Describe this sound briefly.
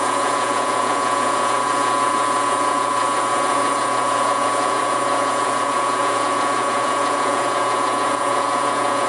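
Metal lathe switched on and running steadily.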